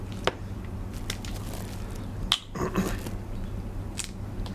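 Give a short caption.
Cooked crab shell being cracked and pulled apart by hand.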